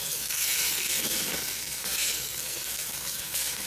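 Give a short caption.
Burger patties sizzling on a hot grill grate: a steady hiss with fat crackling and popping irregularly.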